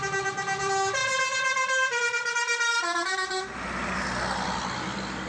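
Tour bus's telolet horn playing a tune of long held notes that step up and then back down in pitch, stopping just under three and a half seconds in. The rushing noise of the bus driving past follows.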